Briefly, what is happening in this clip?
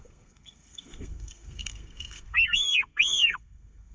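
Rustling and knocks.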